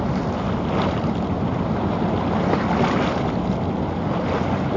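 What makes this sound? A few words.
ship engine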